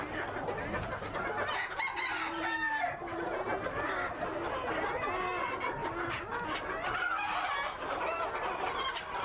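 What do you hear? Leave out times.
A flock of Mille Fleur Old English Game bantam chickens clucking and calling without a break, with bantam roosters crowing now and then over the hens' chatter.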